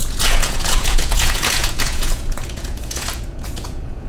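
Crinkling and rustling of a trading-card pack wrapper being handled, busiest in the first couple of seconds and then dying down.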